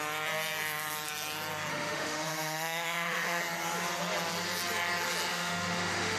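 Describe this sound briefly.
A pack of mini stock race cars lapping an oval track.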